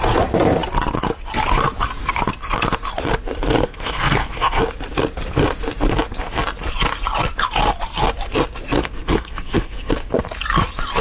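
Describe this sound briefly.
Hard frozen ice cubes being bitten and chewed close to the microphone: a dense, irregular run of sharp crunches and cracking throughout.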